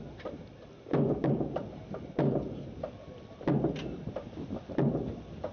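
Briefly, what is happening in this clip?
Drill squad's boots stamping and marching in unison on a concrete parade square, a steady rhythm of heavy thuds with sharp clicks from rifles being handled in drill.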